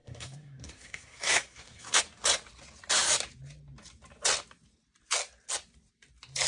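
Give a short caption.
Magazine pages being torn by hand into small pieces.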